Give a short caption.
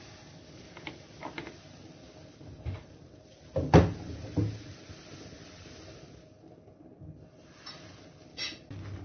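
Thin flour-and-milk batter sizzling in a hot nonstick frying pan, with a few sharp knocks of the jug and spatula against the pan.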